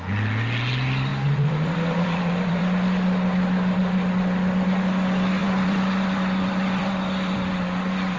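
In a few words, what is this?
off-road vehicle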